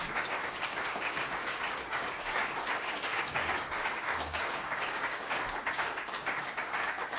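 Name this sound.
applause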